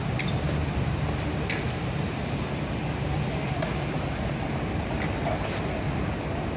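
Steady city street noise: a low rumble of traffic, with a few faint clicks scattered through it.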